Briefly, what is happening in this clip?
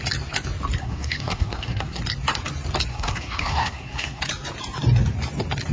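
Close-up, irregular wet clicks and smacks of a golden snub-nosed monkey chewing banana, over a steady low rumble.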